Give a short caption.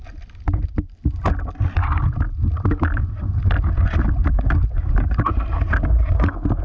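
Underwater audio: a loud, muffled low rumble of moving water with many sharp clicks and gurgles.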